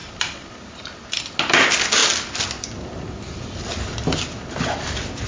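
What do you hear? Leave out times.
Tissue paper rustling and crinkling as small wrapped cosmetics are handled and unwrapped.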